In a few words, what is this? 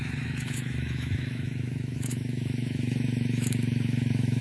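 vehicle engine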